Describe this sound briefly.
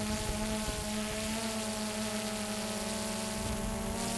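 DJI Phantom 2 quadcopter's motors and propellers buzzing steadily, heard from the GoPro slung beneath it, over a hiss of wind. The pitch sags and rises a little as the drone manoeuvres.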